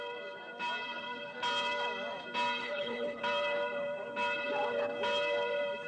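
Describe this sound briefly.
Church bells ringing.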